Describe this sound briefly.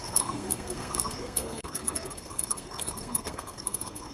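A potato being peeled and cut against the upright blade of a boti, giving crisp scraping clicks at an uneven pace.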